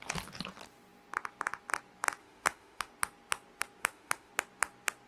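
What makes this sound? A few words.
chip bag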